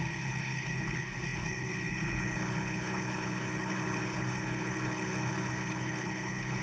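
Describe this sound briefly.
NASCAR race vehicle's V8 engine running at speed on the track, heard from inside the cockpit as a loud, steady drone.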